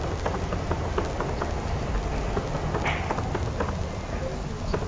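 Computer keyboard typing: irregular light key clicks, a few each second, over a low steady hum.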